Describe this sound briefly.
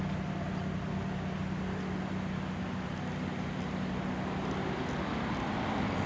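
Road traffic.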